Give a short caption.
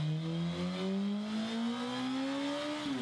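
Suzuki Katana's inline-four engine running hard on a dynamometer. First on its stock exhaust.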